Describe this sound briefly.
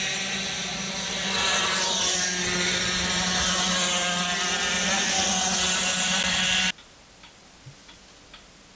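Racing kart engines running at speed on a circuit, their pitch rising and falling as the karts pass and accelerate.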